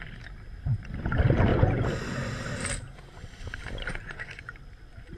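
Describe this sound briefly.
Scuba diver breathing underwater through a regulator, heard from a camera worn on the diver.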